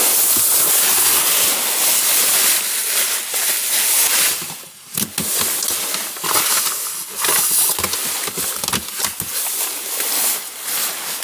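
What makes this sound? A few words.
sleeping bag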